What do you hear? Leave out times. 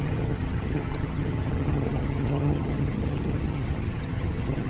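Thunderstorm at night: a continuous low rumble of thunder with rain.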